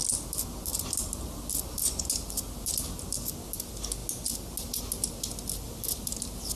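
Close-miked fingers handling a small object, making a dense, irregular run of crisp clicks and crackles, several a second.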